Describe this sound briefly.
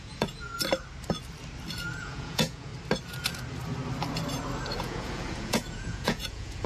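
Knife chopping a catla fish into pieces: sharp knocks and clinks of the blade at irregular intervals.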